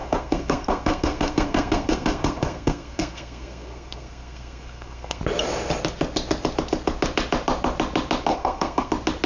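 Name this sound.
hair stacker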